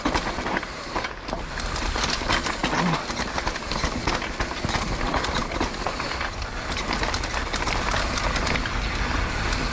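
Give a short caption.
Santa Cruz V10 downhill mountain bike clattering at speed over a rocky dirt trail: tyres crunching over stones and the frame and parts rattling with a continuous run of knocks, over a steady low wind rumble on the microphone.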